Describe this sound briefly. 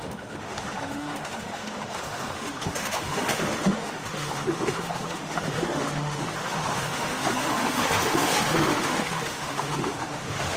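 Small sea waves lapping and washing against shoreline rocks, swelling and ebbing.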